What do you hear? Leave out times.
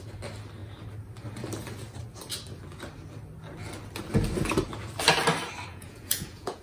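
Handling noise of a small plush toy being worked out of a cardboard advent-calendar compartment.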